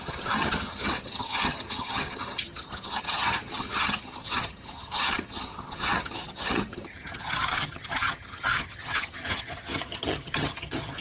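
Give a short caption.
Close-miked crunching and chewing of ice, a fast run of crisp bites and grinding chews.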